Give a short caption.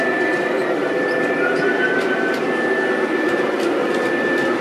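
O gauge model diesel locomotive and its train running along three-rail track, a steady rumble, with a few steady tones on top.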